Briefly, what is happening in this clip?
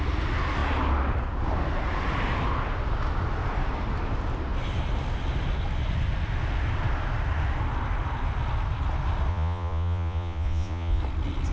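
Steady wind rumble on the microphone while riding a road bike along a main road, with road traffic.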